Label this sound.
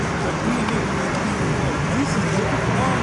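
jet engine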